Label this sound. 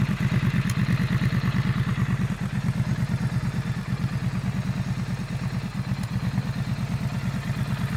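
motorcycle engine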